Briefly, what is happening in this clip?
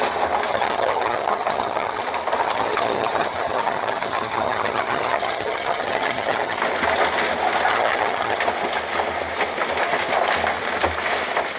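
Live crabs scrabbling and clicking against one another and the sides of a plastic bucket, with rustling as they are bound with plastic string; a steady jumble of small clicks and scrapes.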